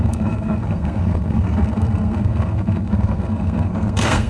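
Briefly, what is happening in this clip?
Sawdust-fed rocket heater running: a steady low hum and rumble from the burn and its feeder machinery.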